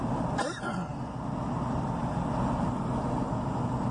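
Steady engine and road noise inside the cab of a moving Ram pickup truck, with one short cough-like throat sound about half a second in.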